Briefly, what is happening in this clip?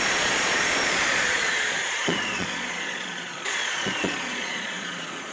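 Angle grinder running with a steady high whine against a small wooden letter clamped in a bench vise.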